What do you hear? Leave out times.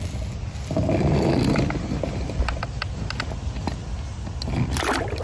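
Hot Wheels Race Ace toy monster truck being handled and pushed along a wooden ramp: a few knocks and clicks, and its tires scuffing and scraping on the boards.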